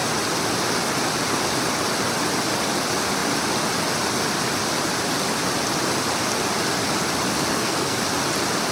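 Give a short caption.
Creek water rushing steadily over rocks in a shallow rapid, an even, unbroken rush.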